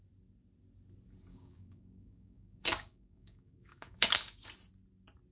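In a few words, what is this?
slime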